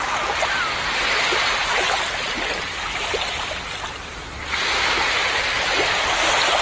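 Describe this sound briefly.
Sea surf washing up a beach.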